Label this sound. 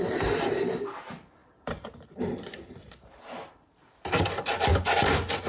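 spatula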